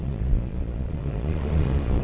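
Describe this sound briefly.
Off-road SUV engine revving in several surges as it climbs steep slickrock, the pitch rising with each burst of throttle.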